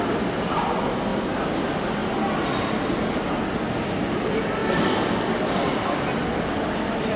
Paulus Kirche, Hamm, Germany - in front of the church walking in...
just before the concert performance of Cota Youth Choir in front of the city church, the walking in….
all tracks archived at